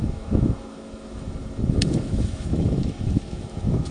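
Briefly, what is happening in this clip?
A jon boat's motor running with a steady drone as the boat pushes through brush.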